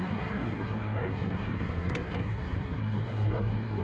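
Carburetted Mitsubishi 4G15 four-cylinder engine idling steadily and evenly at about 800 RPM, its carburettor cleaned and adjusted so it no longer runs rich.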